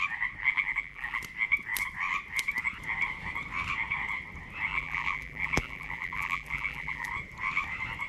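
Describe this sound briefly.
A chorus of frogs croaking: rapid pulsed calls repeating without a break.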